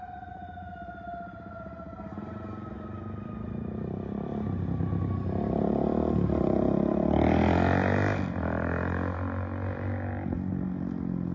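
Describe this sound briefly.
Federal Q2B mechanical siren on a fire ladder truck winding down.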